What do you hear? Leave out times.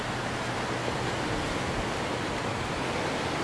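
Steady, even rushing of ocean surf.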